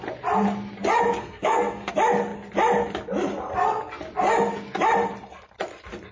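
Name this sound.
dog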